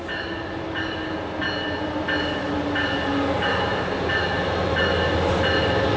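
Amtrak Pacific Surfliner train pulling into a station, its bell ringing steadily about one and a half strikes a second. Under the bell, the rumble of the locomotive and wheels grows louder as the train nears.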